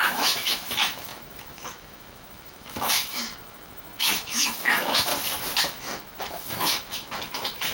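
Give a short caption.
A Japanese Chin dog playing rough with a pillow, making short, noisy vocal sounds and scuffling against the cushions in irregular bursts.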